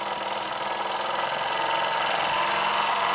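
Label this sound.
model steam engine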